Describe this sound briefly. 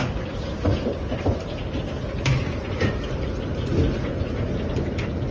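Kitchen noise at a wok range: a steady background rush with irregular clicks and knocks.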